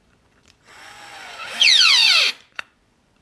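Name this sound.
cordless drill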